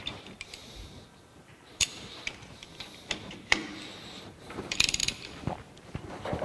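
A chuck key being fitted to and turned in the jaw screws of a four-jaw lathe chuck: scattered sharp metal clicks, with a quick rattling run of clicks about four and a half seconds in.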